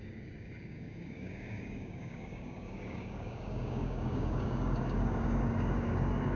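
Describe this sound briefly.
Paccar MX 12.9-litre diesel of a 2014 Peterbilt 579 day-cab tractor pulling in and manoeuvring.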